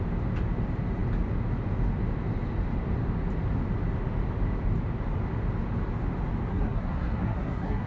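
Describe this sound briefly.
JR East E7 series Shinkansen heard from inside a passenger car while running: a loud, steady rumble of wheels and running gear, with a faint steady high tone above it.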